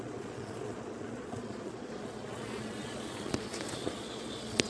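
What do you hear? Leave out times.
A colony of Omani-type honeybees buzzing in an opened hive, a steady dense hum.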